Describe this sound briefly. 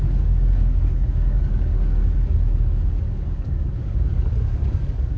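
Car driving on the road.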